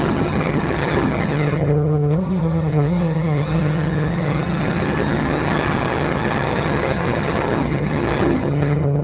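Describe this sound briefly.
Kyosho Inferno RC buggy's engine heard on board.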